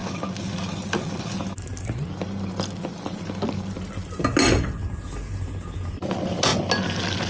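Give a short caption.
Spatula stirring and scraping a grated-coconut mixture in a nonstick pan, with a few sharp knocks of the spatula against the pan.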